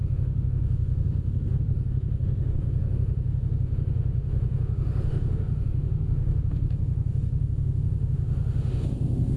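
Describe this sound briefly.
Yamaha MT-07 parallel-twin engine running steadily at a standstill.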